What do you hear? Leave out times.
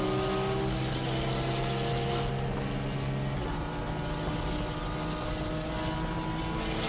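Car engine heard from inside the cockpit, pulling hard at full throttle with its pitch climbing and dropping back at each upshift.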